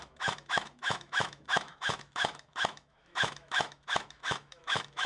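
Airsoft rifle firing rapid single shots, about three sharp cracks a second, with a brief pause about two and a half seconds in.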